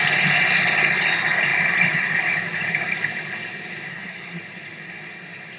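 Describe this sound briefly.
Audience applauding.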